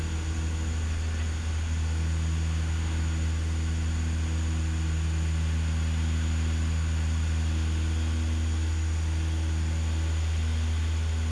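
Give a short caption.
Canadair CL-415's twin Pratt & Whitney PW123AF turboprop engines and propellers droning steadily, heard from inside the cockpit.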